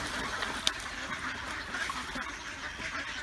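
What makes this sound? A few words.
duck flock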